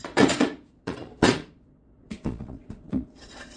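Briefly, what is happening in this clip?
A handheld power tool running.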